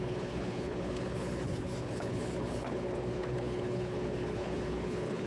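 Steady hum of the sportfishing boat's engine running, with a few short clicks over it.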